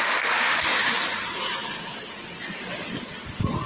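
Audience applause in a church hall dying away over about two seconds. A few soft knocks follow near the end.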